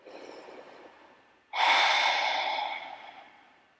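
A person breathing deeply: a soft inhale, then, nearly two seconds in, a sudden louder sighing exhale that fades away over about a second and a half.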